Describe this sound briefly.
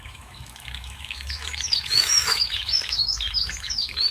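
Water splashing and dripping in an inflatable paddling pool, with a child's wordless voice calling out a few times.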